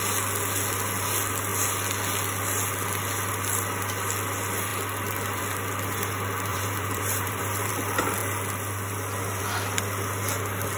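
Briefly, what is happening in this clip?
Spatula stirring and scraping a dry mixture of ground coconut, rice and spices as it fries in a kadai, with a faint sizzle and scattered short taps against the pan. A steady low hum runs underneath.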